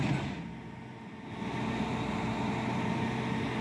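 Grapple truck's engine running steadily while its hydraulic crane works, a constant drone that dips briefly about a second in.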